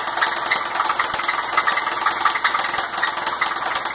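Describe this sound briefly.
Ford Taurus 3.0-litre Duratec V6 (24-valve, double overhead cam) running at idle with a rapid, steady rapping knock. The knock comes from the top end, which the owner places in the rear bank nearest the firewall, and he judges the engine worn out and in need of replacing.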